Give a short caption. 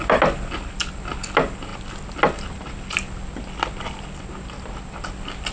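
A person chewing and crunching food close to the microphone, with wet mouth clicks.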